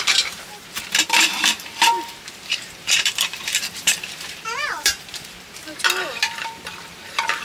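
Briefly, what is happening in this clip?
Dishes and utensils clinking and scraping repeatedly during a meal, with a few short vocal sounds in between.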